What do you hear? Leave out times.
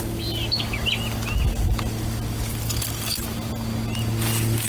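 Small birds chirping in several short clusters over a steady low hum that swells and fades. There are a few low thumps and scattered sharp cracks of footsteps and twigs in brush.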